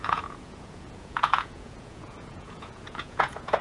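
Small metal charms clicking and clattering against a clear plastic compartment organizer as they are picked through by hand: a few short clatters near the start, about one and a half seconds in, and a quick run of clicks near the end.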